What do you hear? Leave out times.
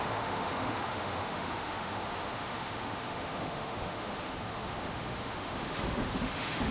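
Steady outdoor street ambience at night.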